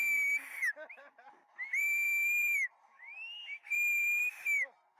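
Loud, shrill whistle blasts: three long held blasts at one high pitch, each sliding up at the start and dropping at the end, with shorter rising-and-falling whistles between them.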